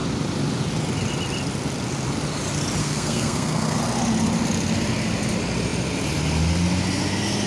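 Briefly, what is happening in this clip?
Highway traffic: motorbikes, cars and trucks going by one after another, the noise swelling and fading as each passes.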